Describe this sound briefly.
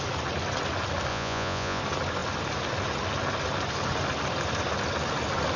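Pan-fried fish simmering in sauce with tomatoes, chillies and scallions in a wok on an induction cooker: a steady bubbling sizzle, with a low hum underneath.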